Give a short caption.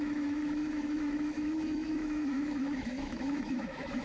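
Devastator tank chassis's gear motors whining and its treads rattling as it drives over grass, heard close from a camera mounted on the chassis. The whine rises and falls a little with speed.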